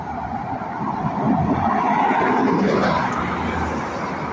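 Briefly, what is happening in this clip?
Road traffic: cars passing by one after another on a street.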